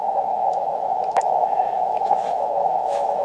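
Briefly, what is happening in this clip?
Amateur radio transceiver's receive audio in CW mode: a steady band of static hiss through the narrow CW filter, which the operator says is heavy with interference (QRM) from nearby power lines.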